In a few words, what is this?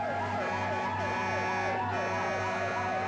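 siren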